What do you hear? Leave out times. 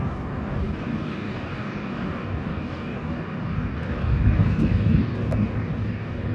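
Steady drone of a distant diesel wheel loader with a log grapple, working in the yard.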